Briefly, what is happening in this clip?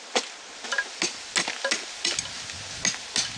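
Short-handled hoe chopping into hard clay soil.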